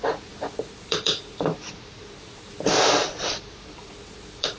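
Computer mouse clicks as Photoshop's menus are worked: two quick clicks about a second in and two more near the end, with a short breath in the middle.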